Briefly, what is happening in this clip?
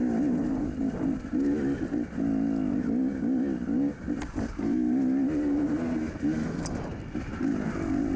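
Husqvarna enduro motorcycle engine running hard over rough ground, its pitch rising and falling constantly as the throttle is blipped and rolled off.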